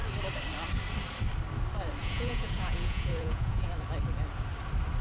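Wind buffeting the microphone of an action camera on a moving road bike, a constant low rumble with a rushing hiss, with faint snatches of voices underneath.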